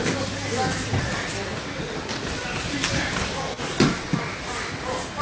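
Jiu-jitsu students grappling on training mats: several dull thuds and shuffles of bodies and bare feet on the mats, the loudest about three and a half seconds in, under laughter and indistinct chatter in the room.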